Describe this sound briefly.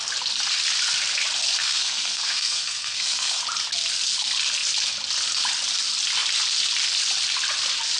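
Water trickling and dripping, draining from a stack of soaked books.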